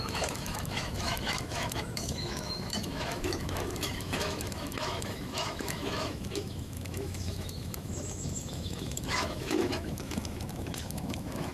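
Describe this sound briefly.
Scattered clinks and knocks of metal cooking pots and utensils at a wood-fired stove, with many small clicks between them.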